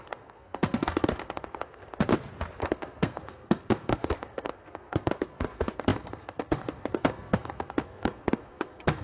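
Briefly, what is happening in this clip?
Starmine fireworks barrage: many shells launching and bursting in rapid succession.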